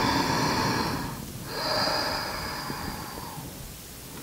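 A woman breathing audibly and slowly, close to the microphone, while holding a seated yoga twist. There are two long breaths: one at the start lasting about a second and a half, then another from just under two seconds in lasting about two seconds.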